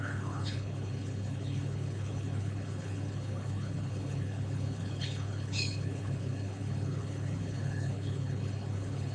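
A steady low hum throughout, with a few short, high chirps from an otter being scrubbed: about half a second in, twice around the middle, and again at the end.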